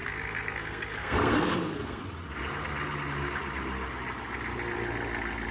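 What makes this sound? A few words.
truck engine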